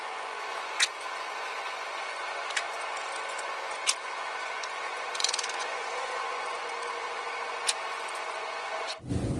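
Scattered sharp metallic clicks and taps of hand tools and fittings being worked on a MAN truck diesel engine's fuel injector pipes, over a steady hum. About three-quarters of the way in, the background abruptly turns to a louder low rumble, with a few more clicks.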